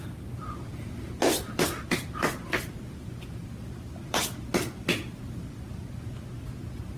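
Hands slapping against each other in sharp strikes while signing: five quick slaps in about a second and a half, a pause, then three more.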